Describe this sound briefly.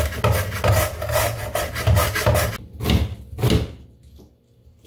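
Carrot being julienned on a handheld grater blade.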